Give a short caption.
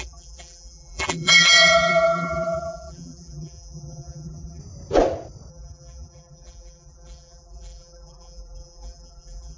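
Several sharp metallic knocks.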